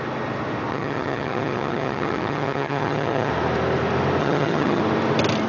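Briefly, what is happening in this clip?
Engine and road noise of a moving vehicle, the engine note rising slowly as it gathers speed.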